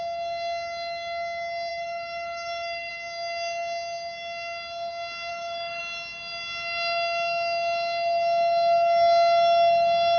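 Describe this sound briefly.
Outdoor warning siren on a pole sounding a steady tone, its loudness swelling and fading as the rotating horn turns.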